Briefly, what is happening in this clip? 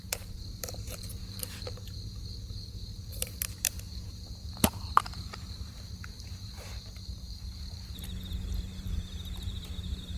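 Small clinks and knocks of camp cookware and a glass jar being handled.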